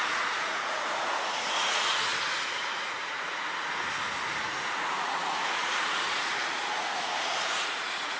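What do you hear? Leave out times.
Boeing 737-800's CFM56 jet engines on final approach.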